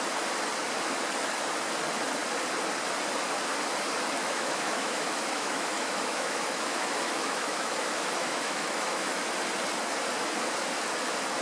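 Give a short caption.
Kirowa Woda mountain stream rushing over rocks in a small rapid: a steady, even rush of water that does not change.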